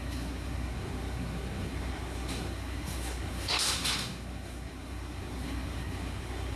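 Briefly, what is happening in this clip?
Metal transmission parts handled on a workbench: a few light clicks.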